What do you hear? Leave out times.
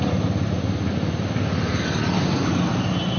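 Heavy diesel dump truck engine running close by, its low rumble slowly fading as the truck moves off down the road.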